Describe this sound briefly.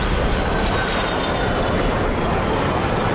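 Boeing 757's twin jet engines at approach power as the airliner passes low and close on final approach: loud, steady jet noise with a high whine that slowly falls in pitch.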